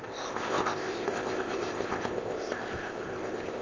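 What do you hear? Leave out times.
Footsteps and rustling through dry grass on a path.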